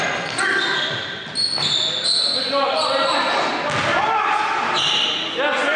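Live sound of an indoor basketball game: a basketball bouncing on the hardwood court, short high shoe squeaks, and players' voices calling out, all echoing in a large gym.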